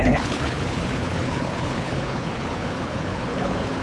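A boot crunching in snow right at the start, then a steady outdoor hiss with no distinct events.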